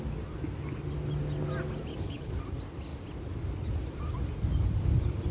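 Ducklings peeping: a scatter of short, high cheeps, over a low rumble that grows louder near the end.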